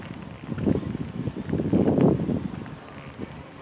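Irregular rumbling noise on the phone's microphone, swelling about a second in and again, longer and louder, around two seconds in before dying away.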